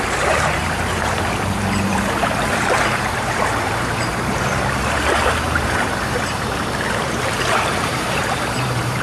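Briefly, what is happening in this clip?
Calm shoreline ambience: small waves lapping at a sandy beach, with a low steady motor hum underneath that shifts in pitch now and then.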